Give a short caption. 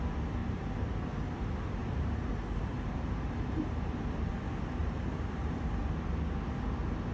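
Running noise heard inside a Sydney Trains K set double-deck electric train travelling at speed: a steady rumble of wheels on rail, with faint steady whining tones above it.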